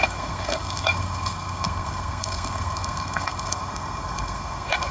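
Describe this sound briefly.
Enamel plate knocking against the rim of a small metal camping pot while it is used as a lid to strain off pasta water.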